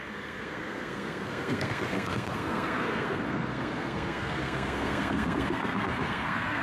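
Road traffic: cars driving over an open railway level crossing, with tyre noise that swells and fades and a few sharp knocks as wheels cross the rails.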